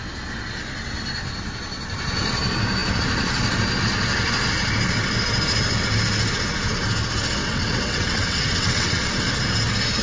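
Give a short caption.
Twin turboprop engines of a DHC-6 Twin Otter running on the ground.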